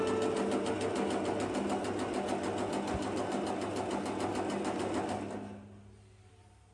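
Meatball forming machine running: a steady motor hum under a fast, even clatter from the forming mechanism. It dies away about five and a half seconds in.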